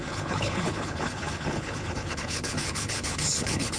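Paper blending stump rubbing over a paper drawing tile in quick short back-and-forth strokes, smudging graphite into soft background shading. The strokes come faster and closer together in the second half.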